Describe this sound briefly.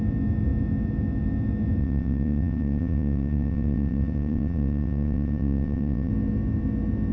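Airbus A330-300's turbofan engines running steadily at climb thrust, heard from the cabin beside the wing: an even rushing drone with a strong low hum and a thin, steady high whine.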